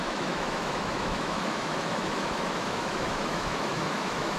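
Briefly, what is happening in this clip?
Steady rush of a shallow mountain creek running over rocks.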